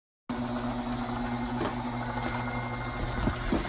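Conveyor belt and motor of a computer date-coding (printing) machine running with a steady hum after a short break in the sound. A few sharp knocks near the end, the loudest moment.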